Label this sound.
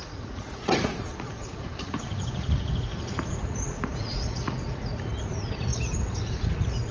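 tennis racket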